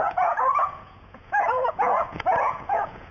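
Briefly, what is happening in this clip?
A pack of rabbit hounds baying and yelping in a fast, dense string of overlapping barks as they run a rabbit on the scent.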